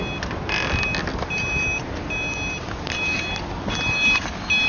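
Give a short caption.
Car door clunks.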